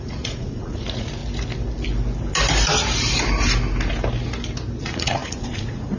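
A scoop of drained penne dropped from a wire spider strainer into a stainless pan of hot tomato sauce: a brief splat with two quick hits about two and a half seconds in, trailing off over about a second.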